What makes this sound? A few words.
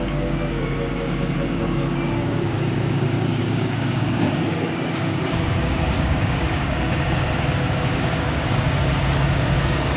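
tractor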